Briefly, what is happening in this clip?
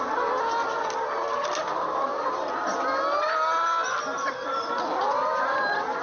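A dense flock of caged brown laying hens calling all at once, many overlapping clucks in a continuous chorus.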